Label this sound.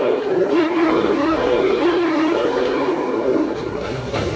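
train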